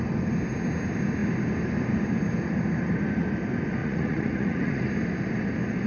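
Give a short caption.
Medflight medical helicopter running on the ground, a steady turbine whine over the engine and rotor noise.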